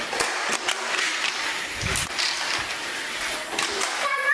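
Noisy rustling and rumbling from a handheld camera being carried quickly, with a few sharp clicks and knocks scattered through it.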